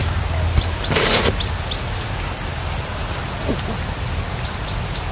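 Outdoor background with a steady low rumble and a few faint short bird chirps, broken by two brief noisy bursts, about half a second in and near the end.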